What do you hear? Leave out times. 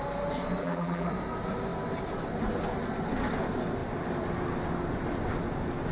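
Trolleybus electric traction drive heard from inside the cabin, whining in several tones that rise as it accelerates, over steady road and cabin noise.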